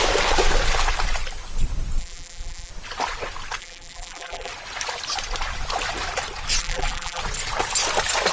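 A dog wading through shallow lake water: irregular splashing and sloshing, busiest in the first couple of seconds.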